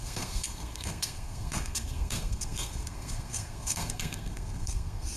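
Juggling balls slapping into hands as they are caught, a run of sharp smacks, about two a second and slightly uneven.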